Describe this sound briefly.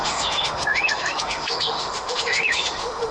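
Small songbirds chirping and singing over a steady outdoor hiss.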